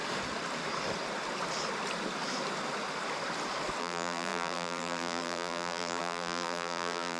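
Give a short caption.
A small stream's water running steadily over rocks.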